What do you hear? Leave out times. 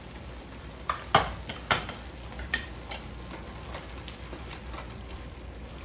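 Diced chicken, onion and peppers sizzling in a nonstick frying pan as a wooden spoon stirs in tomato paste.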